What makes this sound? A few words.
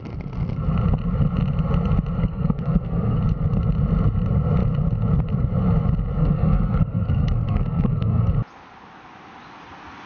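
bicycles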